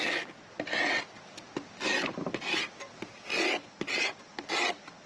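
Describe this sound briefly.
Hand sanding plywood with a sheet of sandpaper.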